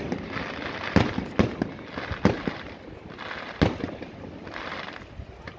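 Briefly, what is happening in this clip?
Aerial firework shells bursting in a rapid, irregular series of loud bangs, with crackling from the bursting stars in between.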